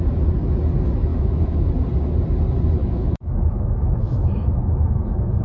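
Steady low road rumble and wind noise inside a car cruising on a highway. The sound drops out for a split second about three seconds in, where the recording cuts.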